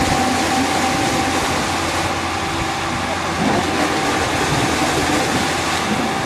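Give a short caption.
Aquatic weed harvester under way: its engine running and its side paddle wheel churning the water in a steady splashing, with a steady high whine over it.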